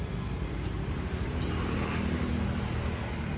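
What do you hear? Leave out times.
Road traffic noise with a steady low rumble.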